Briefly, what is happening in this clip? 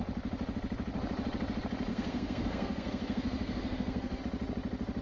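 BMW G650 Sertão's single-cylinder four-stroke engine running at low revs as the bike is ridden.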